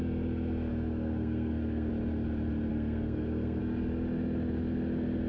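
Off-road vehicle engine running at a steady cruising speed while riding, one even pitch throughout, with road and wind noise.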